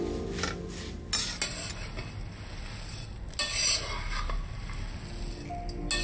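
A metal spatula stirring and scraping dry puffed rice around a stainless steel pan as it is sautéed. The grains rustle, and the spatula clicks sharply against the pan a few times.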